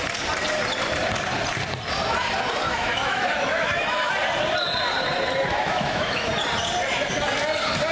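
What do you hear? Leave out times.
Sounds of a basketball game echoing in a large gym: a basketball dribbled on a hardwood court, repeated knocks, under continuous indistinct chatter and calls from players and spectators.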